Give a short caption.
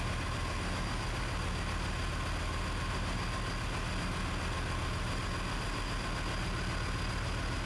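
A boat's engine running steadily under way: a low, even rumble with a faint steady whine above it and no change in speed.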